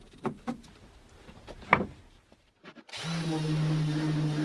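A few faint knocks and a sharp click, then about three seconds in a random orbital sander comes in, running steadily against a hardwood board with an even motor hum and sanding hiss.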